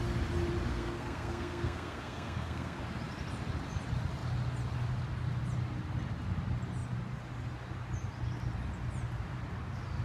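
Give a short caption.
Steady low rumble of road traffic, its engine hum shifting slowly, with a few short bird chirps.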